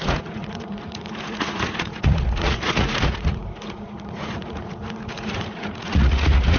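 A dry breading of cornmeal, flour and seasoning being mixed in a container: a soft, grainy rustling patter with a few dull knocks.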